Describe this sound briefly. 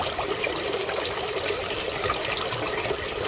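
Steady splashing and trickling of water falling into a koi pond from a spout and an inflow at the pond's edge.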